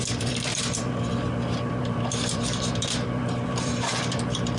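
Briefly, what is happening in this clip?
Irregular clicks and taps of hands-on food preparation at a kitchen counter over a steady low hum.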